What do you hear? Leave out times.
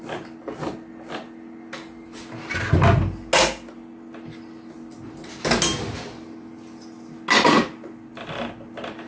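Clicks, knocks and rattles from the opened CNY computerised embroidery machine as its handwheel and mechanism are turned and handled by hand, checking how stiffly it turns.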